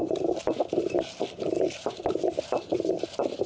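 Traditional hand-turned stone grinder, a cylindrical grinding stone rolling in a round stone basin, grinding grated coconut with roasted red chillies and sesame. Stone grinds on stone in a rhythmic rumble about twice a second, with sharp clicks.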